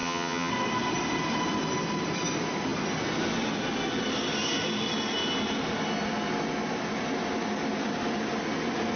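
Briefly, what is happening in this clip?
MARTA rapid-transit train braking into an underground station.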